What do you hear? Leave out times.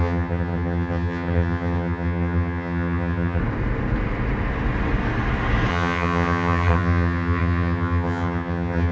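Steady engine and road noise of a moving van, heard from inside the cab.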